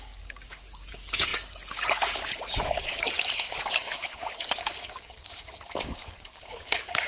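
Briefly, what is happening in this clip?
Wet mud sloshing and squelching as hands dig and pull through it, with irregular splashes and slaps as eels are grabbed out of the mud.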